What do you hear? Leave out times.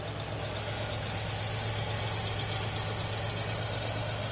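1972 Buick Riviera's 455 cubic-inch V8 idling steadily.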